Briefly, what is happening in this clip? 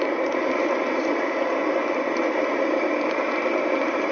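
Melting furnace running with a steady rushing noise. Over it come light, scattered crackles from a degassing tablet still bubbling in the molten aluminium under a bell plunger.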